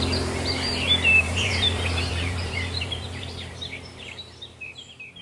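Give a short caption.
Small songbirds chirping and calling in a jumble of short high notes over a low steady hum.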